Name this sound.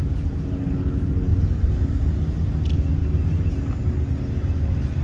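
sheep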